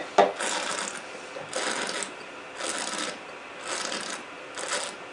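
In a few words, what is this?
breathing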